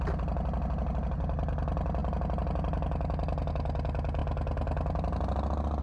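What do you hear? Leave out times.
Harley-Davidson Softail Standard's V-twin engine heard from the saddle as the bike accelerates.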